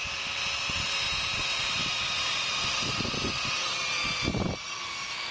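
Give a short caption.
Power drill spinning a wet 3000-grit 3M Trizact foam sanding disc against a plastic headlight lens.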